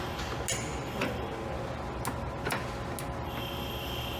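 Sharp, irregular clicks from a manual lathe's apron levers and hand wheel being handled during a pre-start check of the controls, about five in all, three of them louder, over a low steady hum.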